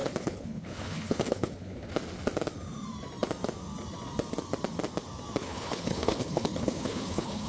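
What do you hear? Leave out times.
An electrically fired fireworks barrage: a dense, continuous rattle of bangs and crackles.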